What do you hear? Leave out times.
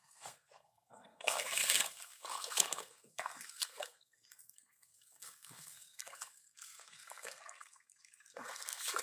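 Shallow muddy pond water sloshing and splashing in irregular bursts as a person wades and works the mud with hands and feet.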